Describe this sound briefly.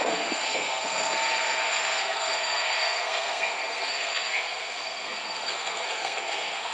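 Freight cars rolling slowly past on the rails: a steady rumble of wheels on track carrying faint, steady high-pitched tones.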